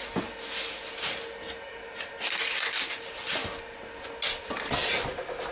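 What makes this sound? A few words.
rustling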